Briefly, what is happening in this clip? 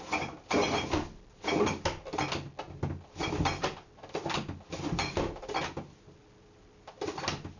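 A cat struggling through a small plastic catflap, the flap knocking and the plastic carrier bags of recycling bottles beside it rustling and rattling in two long noisy spells. Between them, a single short meow.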